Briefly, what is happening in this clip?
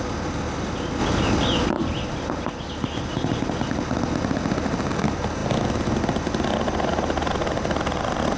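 Utility knife cutting through a pool's wall liner.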